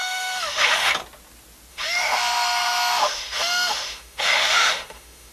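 Electric drive motor and gearbox of a Double E 1:20-scale RC road roller whining in short spurts, each spurt rising in pitch as it starts and falling as it stops. Short, harsher buzzes come in between.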